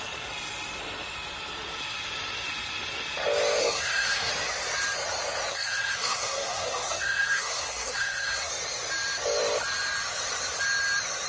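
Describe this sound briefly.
Electric drive motors and gearboxes of Huina RC construction models whining steadily under load.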